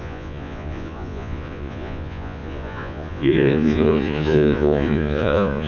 dahlwitz-hoppegarten: galopprennbahn - the city, the country & me: racecourse, courtyard
award ceremony for the forth race ("preis von abu dhabi")
the city, the country & me: may 5, 2013